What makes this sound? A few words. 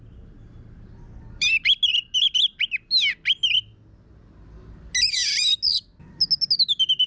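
thrush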